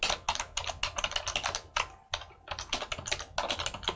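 Typing on a computer keyboard: an irregular run of keystroke clicks, several a second.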